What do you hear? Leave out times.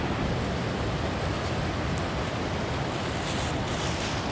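Steady rushing of a flowing river, even and unbroken, with wind on the microphone.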